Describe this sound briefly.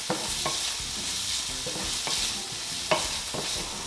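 Salt cod and onions frying in oil in a nonstick skillet with a steady sizzle, stirred with a wooden spoon that knocks sharply against the pan a few times.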